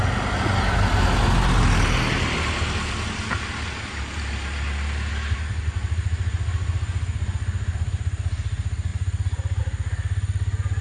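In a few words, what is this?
vehicle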